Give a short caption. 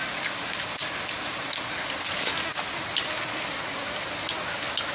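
Someone eating grilled beef ribs by hand: scattered sharp clicks of chewing and tearing meat.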